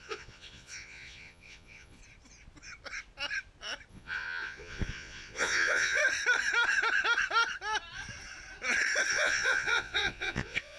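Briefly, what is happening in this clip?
Loud bouts of people laughing, in quick rising-and-falling ha-ha pulses.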